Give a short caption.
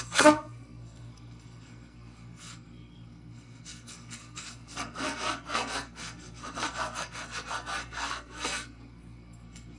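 A cleaver sawing back and forth through a crusty baguette on a wooden cutting board, in several bursts of quick scraping strokes.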